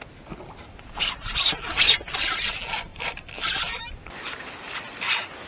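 Irregular scratchy rubbing and handling noise as an angler works a spinning rod and reel. A low rumble runs under it and stops about four seconds in.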